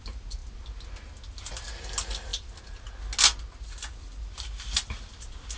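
Small handling noises: scattered light rustles and clicks, with the sharpest click a little past halfway through, over a low steady room hum.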